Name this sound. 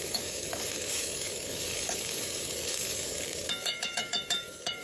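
frying food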